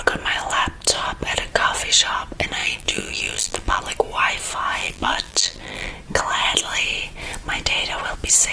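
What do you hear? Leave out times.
A woman whispering close to the microphone.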